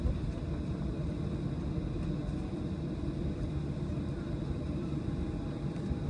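Steady low rumble heard inside the cabin of a Boeing 737 taxiing after landing, its engines running at low power.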